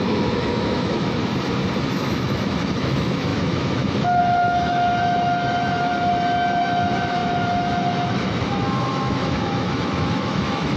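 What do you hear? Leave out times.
Long freight train hauled by electric locomotives rolling past, with a steady rumble of wagons on the rails.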